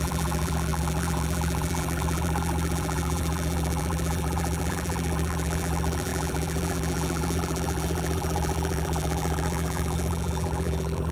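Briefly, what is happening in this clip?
Carlton 7015TRX stump grinder's 66 hp Deutz turbo diesel engine running steadily.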